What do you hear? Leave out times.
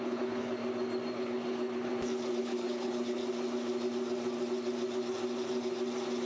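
PM1236T metal lathe running steadily with a droning whine while a 1/8-inch HSS parting blade cuts a groove into a 6061 aluminium bar.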